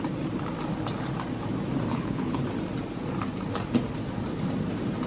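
OO gauge model goods wagons rolling along the layout's track: a steady low rumble of wheels on the rails with light scattered clicks, and one sharper click about three and a half seconds in.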